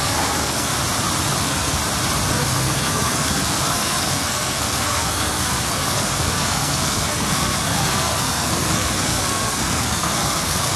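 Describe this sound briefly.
Jetting pond fountains splashing, a steady, even rushing hiss of falling water.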